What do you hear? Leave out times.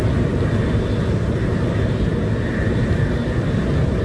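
Steady cabin noise of a 700 Series Shinkansen running at speed on the viaduct: a continuous low rumble and rush of wheels and air, with a faint high tone drifting in and out.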